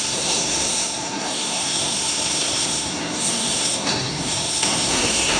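A double-end chamfering machine running, a steady mechanical noise with a high hiss and a constant whine. About five seconds in, a rougher, fuller noise comes in.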